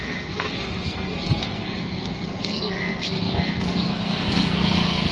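Roadside ambience with a motor vehicle's engine hum, growing louder toward the end as the vehicle draws near.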